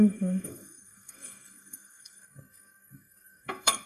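Bread cubes dropped by hand into a dry frying pan with a few faint soft taps, then a metal spoon knocking and scraping against the pan in a quick cluster of sharp clinks near the end, as the cubes are stirred to toast without oil.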